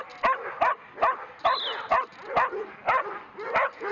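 A dog barking over and over in a fast, steady rhythm of about two to three barks a second.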